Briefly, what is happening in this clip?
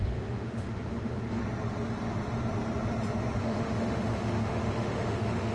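Steady low machine hum.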